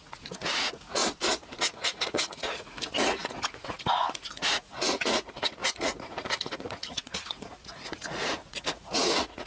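Close-miked slurping and chewing of instant cup noodles in soup: a quick, irregular run of loud slurps and wet mouth sounds.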